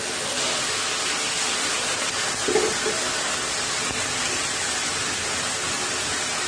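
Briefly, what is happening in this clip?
Marinated chicken breast sizzling steadily in a hot ridged grill pan as more raw pieces are laid in, with an occasional small pop.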